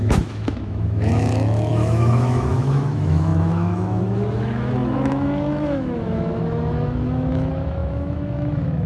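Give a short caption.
Car engines accelerating hard down the street in several runs, the pitch climbing and dropping back again and again as they shift through the gears, over a steady low engine drone. A few short, sharp noises stand out in between.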